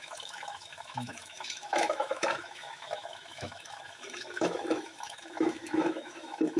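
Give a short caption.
Water running into a kitchen sink while dishes are washed by hand, with repeated clinks and knocks of dishes against each other and the sink.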